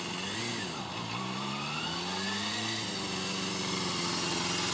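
Yamaha FZR250's small four-cylinder engine revving up and falling back twice as the motorcycle rides slowly around, then running at a steady speed from about three seconds in. It grows louder as the bike comes closer.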